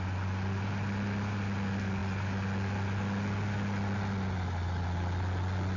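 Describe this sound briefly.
Caterpillar D6R XL bulldozer's diesel engine running steadily under load as the blade pushes a pile of soil.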